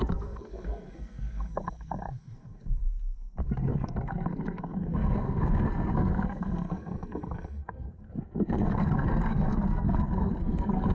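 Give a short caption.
Scuba diver breathing underwater through an open-circuit regulator.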